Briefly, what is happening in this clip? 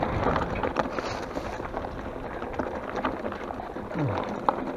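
Mountain bike riding down a rocky dirt singletrack: tyres crunching over loose gravel and stones, with the bike rattling over the bumps as a steady crackling clatter.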